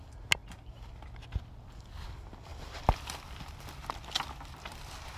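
Footsteps moving through dense creekside scrub, with leaves and brush rustling and a few sharp snaps.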